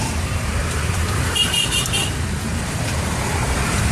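Steady low road-traffic rumble, with a vehicle horn giving a quick run of about four high beeps about one and a half seconds in.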